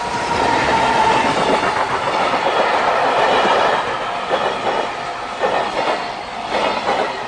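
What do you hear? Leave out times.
JR Freight EF210 electric locomotive passing close by with a long train of Koki container flatcars.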